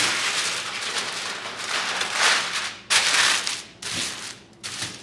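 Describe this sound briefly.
Heavy-duty aluminum foil crinkling and crumpling in irregular bursts as it is wrapped and squeezed tight around the base of a deer antler.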